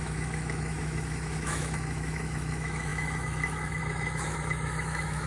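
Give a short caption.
An engine running steadily with a deep, even hum; its tone shifts slightly now and then.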